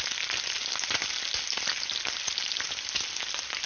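Bacon strips frying on a flat top griddle: a steady sizzle of hot fat, dotted with many sharp crackles and pops.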